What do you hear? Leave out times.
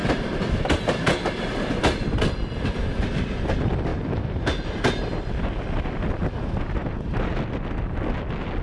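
Passenger coaches rolling past close by: wheels clacking over rail joints, often in quick pairs, over a steady rumble of running gear.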